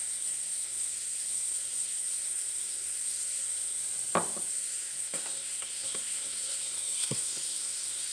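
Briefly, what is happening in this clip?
Ground chuck and onion frying in a pan with a steady, even sizzle.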